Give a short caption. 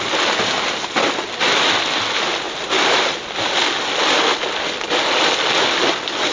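Woven plastic tarp rustling and crinkling as it is pulled out and shaken open, over steady rain.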